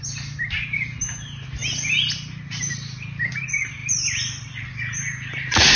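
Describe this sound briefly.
Many small birds chirping and calling in quick short notes.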